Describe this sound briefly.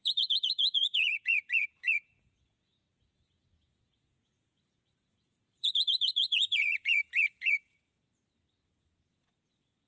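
Orange-headed thrush singing.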